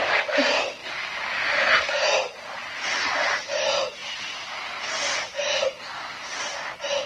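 A person blowing hard on wet acrylic pour paint, breath pushing the paint outward into a bloom: a series of about seven long, hissing puffs with short pauses between them. The way the paint is blown decides how many peacock cells come up.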